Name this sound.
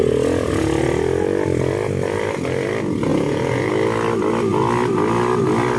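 motorcycle engine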